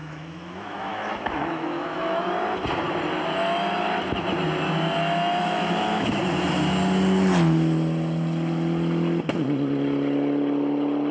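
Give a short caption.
Ford Escort RS Cosworth rally car at full speed on a tarmac stage: the engine revs hard, its pitch climbing and dropping again and again through gear changes and braking for corners. The sound jumps several times as one pass cuts to the next.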